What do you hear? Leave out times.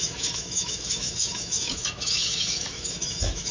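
A utensil stirring and scraping through thickening lemon curd in a saucepan on the stove, a soft repeated scrape against the pot.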